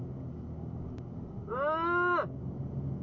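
Steady drone of a four-wheel drive driving along beach sand, heard from inside the cab. About halfway through comes a short pitched vocal sound that rises and then holds for under a second.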